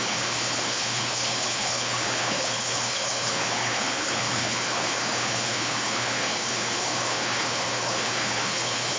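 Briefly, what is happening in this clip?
Canister vacuum cleaner running steadily with a pet-grooming brush on its hose.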